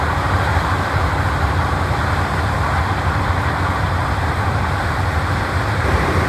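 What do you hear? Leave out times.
Claas Lexion 760 TerraTrac combine harvester running steadily while harvesting maize with a corn header: a continuous mechanical drone.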